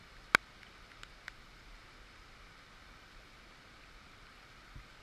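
Steady hiss of heavy rain and a stream, heard through a waterproof camera casing, with one sharp click about half a second in and a few fainter ticks.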